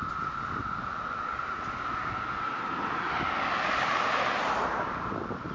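Chorus of 17-year periodical cicadas: a steady, high-pitched whistling drone, with wind buffeting the microphone. A car passes about three seconds in, briefly louder over the drone.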